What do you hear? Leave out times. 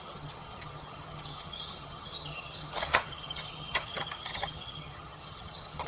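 Birds chirping and singing, with a low steady rumble underneath, broken by scattered clicks and knocks from the Alu-Cab roof tent's hard shell being folded down and latched shut.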